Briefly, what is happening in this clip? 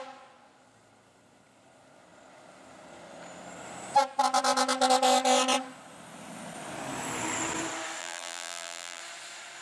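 Fire department aerial ladder truck responding: its engine rumbles.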